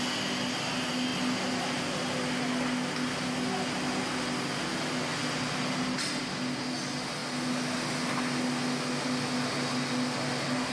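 Steady drone of construction machinery running, with a strong unchanging hum, and a couple of sharp knocks near the end.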